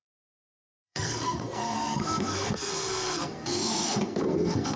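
After about a second of dead silence, a cordless drill-driver drives a screw through a timber brace into a wooden bed leg, its motor running steadily under load. It pauses briefly and runs on again.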